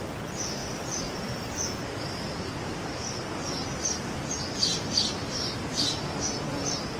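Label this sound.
cricket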